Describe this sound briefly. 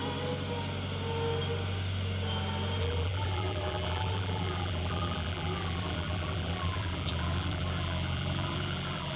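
Caterpillar M314 wheeled excavator's four-cylinder diesel engine running steadily as the machine drives off on its tyres.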